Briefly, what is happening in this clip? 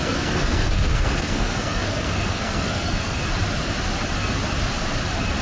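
Banyumala twin waterfall's falling water rushing steadily.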